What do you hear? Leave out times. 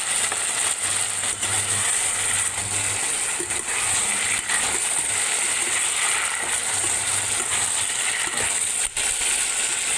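Chopped bitter gourd and potato sizzling in hot oil with onions and green chillies in a kadhai: a steady, loud frying hiss, with the odd click of a slotted spoon stirring.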